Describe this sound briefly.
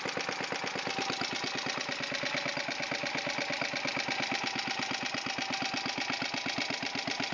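Briggs & Stratton 5S single-cylinder, air-cooled four-stroke engine idling steadily in an even run of firing beats. The engine has never been rebuilt, and its owner says it knocks a little.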